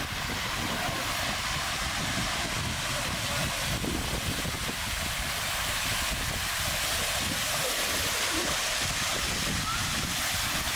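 Wind rumbling and buffeting on the microphone over a steady outdoor background hiss.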